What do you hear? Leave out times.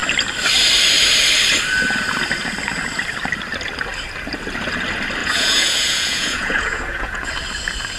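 Scuba diver breathing through a demand regulator.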